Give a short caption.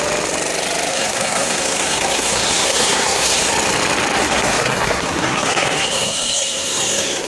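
Go-kart heard from on board, its motor rising and falling in pitch as it speeds up and slows through the corners, with tyres squealing in the turns.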